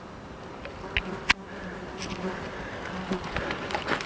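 A flying insect buzzing close by in a steady low drone, with two sharp clicks about a second in.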